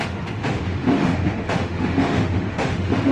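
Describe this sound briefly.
HBY6-10 interlocking clay-soil brick machine running with a steady motor hum.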